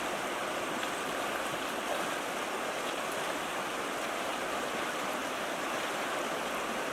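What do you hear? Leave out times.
Fast-flowing stream rushing steadily.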